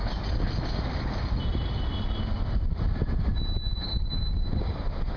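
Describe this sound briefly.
Busy city street traffic: buses and cars pass close by with steady engine rumble and tyre noise.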